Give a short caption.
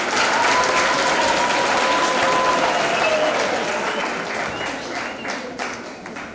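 Audience applauding, with a few voices calling out over the clapping.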